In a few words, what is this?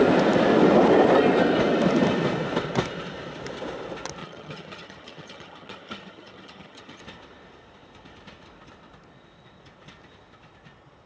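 train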